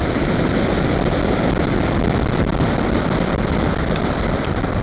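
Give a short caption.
A car driving, heard from inside: steady road and engine noise with some wind on the microphone.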